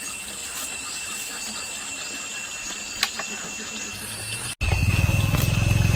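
Steady, high-pitched insect drone with a single sharp click about three seconds in. Near the end the sound breaks off for an instant and a louder low hum comes in under the insects.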